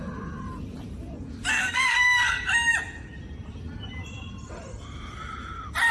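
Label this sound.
rooster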